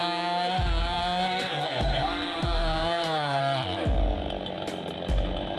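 Two-stroke chainsaw cutting through the trunk of a dead coconut palm, its engine pitch wavering under load. About three and a half seconds in, the steady engine note gives way to a rougher, noisier sound.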